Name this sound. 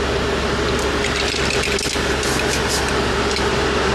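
perfume spray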